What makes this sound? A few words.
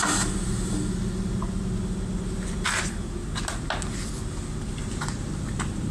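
doser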